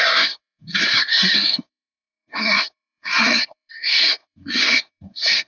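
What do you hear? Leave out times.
Gym chalk being crushed and crumbled: a series of short crunching bursts, about ten in all, each cutting off abruptly into silence.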